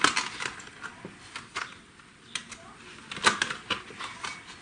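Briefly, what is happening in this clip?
A thin clear plastic box blank with a protective film being handled and turned over, crinkling with irregular sharp clicks and crackles.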